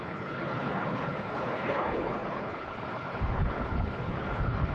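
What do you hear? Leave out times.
Boeing 737-800's CFM56 jet engines at takeoff power as the airliner rolls, lifts off and climbs away.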